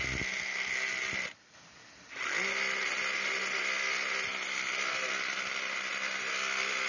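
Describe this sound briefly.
Waitley YN-5026 18 V cordless SDS hammer drill running in chisel mode, driving a point chisel into a hard rock layer.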